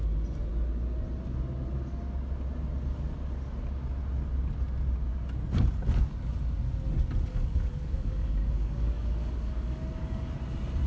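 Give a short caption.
Car engine and road rumble heard from inside the cabin, the engine note rising several times as the car speeds up and dropping back in between.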